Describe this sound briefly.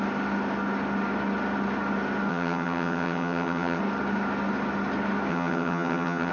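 Electric log saw bench with a carbide-tipped circular blade, running with a steady hum and a constant higher tone.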